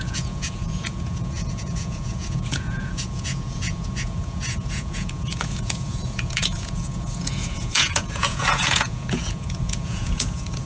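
Brush-tip marker being worked over stamped cardstock: faint scratching and small ticks as the tip strokes the paper, with one sharp click and a brief rustle about two-thirds of the way through, over a faint steady hum.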